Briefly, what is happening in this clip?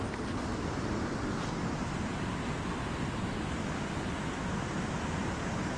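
Steady rushing roar of Lava Falls Rapid's whitewater, growing slowly louder as the raft drifts toward it.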